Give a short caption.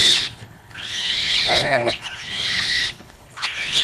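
A captive bird of prey, kept as a falconry bird, calling over and over as it comes to the gloved fist to be fed.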